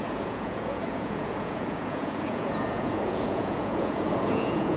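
Steady rushing airflow from an electric circulator fan running next to the microphone, with no change in speed.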